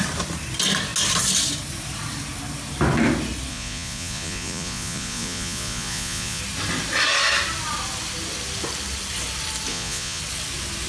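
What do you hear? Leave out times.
Crab sizzling in an aluminium wok, with scattered clinks and knocks of a metal spoon against the pan.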